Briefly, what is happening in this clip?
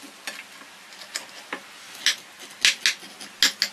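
Kitchen knife cutting through the crisp, browned crust of a semolina handvo cake on a plate: a series of sharp crunching clicks.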